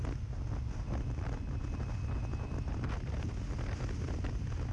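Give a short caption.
Steady, loud wind buffeting on the microphone of a Kawasaki Ninja 300 cruising at highway speed, with the motorcycle's parallel-twin engine running evenly underneath.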